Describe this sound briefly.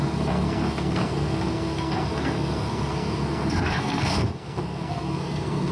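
Wheeled hydraulic excavator's diesel engine running steadily as its bucket smashes an old wooden fishing boat.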